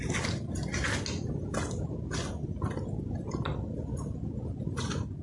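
Footsteps on the loose stones and pebbles of a dry stream bed, an uneven step about every half second.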